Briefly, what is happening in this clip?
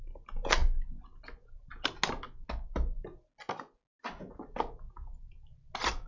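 Plastic shrink wrap crinkling and tearing as it is pulled off a trading-card hobby box, in irregular crackles.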